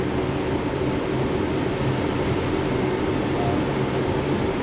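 Steady cockpit noise of a Boeing 777 on short final: an even rush of airflow over the flight deck with a constant low hum.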